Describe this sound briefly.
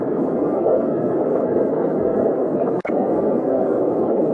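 Steady muffled underwater water noise, a low, even rushing sound.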